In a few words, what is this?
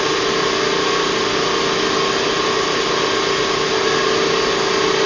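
electric motor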